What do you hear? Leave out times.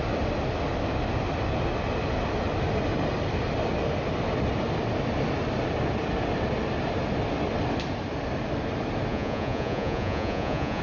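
Freight train passing at trackside.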